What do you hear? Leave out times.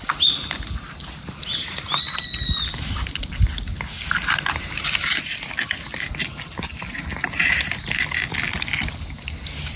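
Cats chewing dry kibble: a scatter of small crisp crunches and clicks as they eat.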